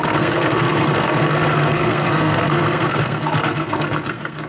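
Domestic sewing machine running at speed, its needle rattling fast and evenly as it stitches a shoulder seam in fabric, easing off near the end.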